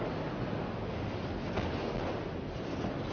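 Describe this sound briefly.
Freight train cars rolling past close by: a steady rumble of wheels on rail, with a few irregular clicks as wheels cross rail joints.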